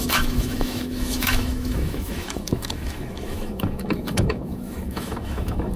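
A baitcasting reel being cast and cranked, its gears whirring as the lure is reeled back in. There are a few sharp clicks, the loudest about half a second and a second in.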